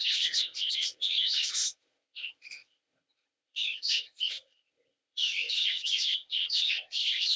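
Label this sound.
budgerigar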